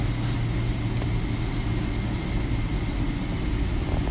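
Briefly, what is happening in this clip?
Boeing 787 Dreamliner cabin noise while taxiing.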